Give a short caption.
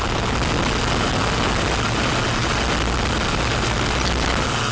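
Yuneec Q500+ quadcopter's propellers and motors whirring loudly and steadily, heard from on board the drone in flight.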